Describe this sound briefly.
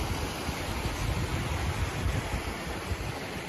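Waterfall cascading down smooth rock slabs: a steady rush of water with an uneven low rumble underneath.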